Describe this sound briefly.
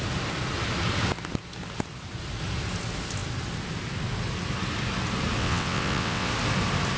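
Rain pouring down in a summer thunderstorm: a loud, steady hiss with a low rumble underneath, dipping briefly a few times.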